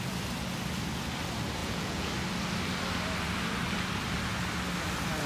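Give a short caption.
Rainy city street ambience: a steady hiss of rain and car tyres on wet pavement over a low traffic hum, with faint distant voices.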